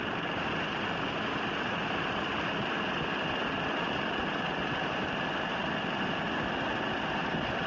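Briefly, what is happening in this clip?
Helicopter turbine and rotor noise, a loud, steady drone heard from aboard the helicopter in flight.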